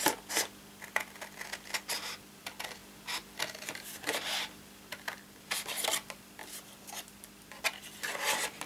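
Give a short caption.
Scissors cutting through stiff cardstock in a run of short, uneven snips, with a faint steady hum underneath.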